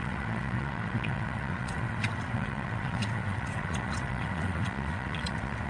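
Steady low hum inside a car's cabin, with scattered faint clicks and mouth sounds as a person chews a chamoy-dipped gummy candy.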